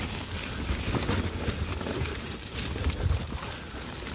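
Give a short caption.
Mountain bike descending a wet, muddy enduro trail, recorded on the rider's action camera. Steady wind and tyre noise runs throughout, with constant rattling and knocks from the bike over the rough ground.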